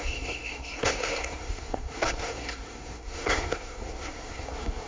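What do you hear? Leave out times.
A hoe chopping into hard earth, digging a hole.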